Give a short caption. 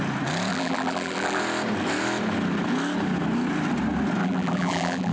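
Engine of a Cadillac Escalade-bodied mega truck under hard throttle.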